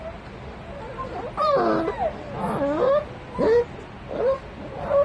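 Puppies crying: about five short, high cries that rise and fall in pitch, beginning a little over a second in.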